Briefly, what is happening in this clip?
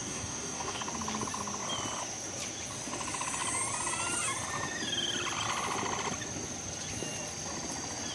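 A herd of capybaras calling together in a chorus.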